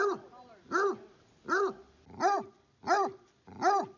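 Basset hound barking repeatedly, six barks about 0.7 s apart, each rising and falling in pitch.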